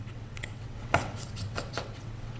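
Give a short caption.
Light clicks and taps of a precision screwdriver, tweezers and small metal parts on an opened iPhone 6s and its replacement screen, scattered and irregular.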